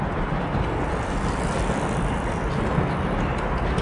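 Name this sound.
traffic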